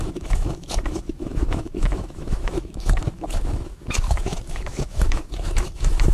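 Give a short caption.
Fresh snow crunching close to the microphone as it is bitten and chewed and squeezed in gloved hands: a quick, irregular run of crisp crunches.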